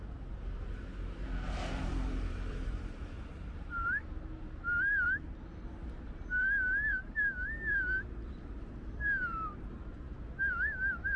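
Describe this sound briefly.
A person whistling a series of short, thin notes and glides, one a wavering trill, with pauses between them, over a steady low rumble.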